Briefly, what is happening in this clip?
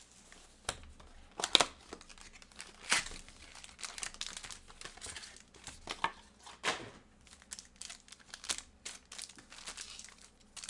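Foil trading-card pack wrappers crinkling and tearing open: the packs from a 2023 Panini Phoenix H2 football box.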